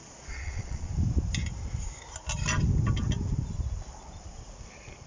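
Handling noise from a handheld camera being moved through long grass and brambles: low rumbling and brushing, with a cluster of sharp dry crackles in the middle.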